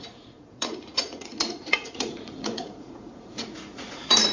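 Light metallic clicks and taps as a T-handle key is worked in a three-jaw lathe chuck that is stuck tight on the spindle nose, then a louder ringing metal clank near the end.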